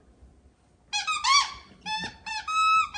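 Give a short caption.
Staffordshire Bull Terrier puppy chomping on a squeaky dog toy, setting off quick runs of high squeaks.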